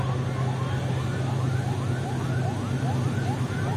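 GEU-20 diesel-electric locomotive approaching at the head of a passenger train, its engine giving a steady low drone. A short rising-and-falling tone repeats about three times a second over it.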